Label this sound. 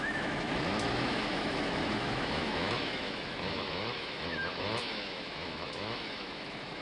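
machinery engine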